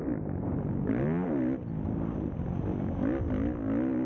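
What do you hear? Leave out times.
Motocross dirt bike engine ridden hard: its pitch climbs and drops again and again as the throttle is opened and closed through the gears, with short dips at the shifts and off-throttle moments. Heard close up from the bike itself, with rattle and rushing air.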